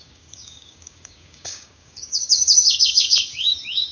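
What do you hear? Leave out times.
Songbird singing.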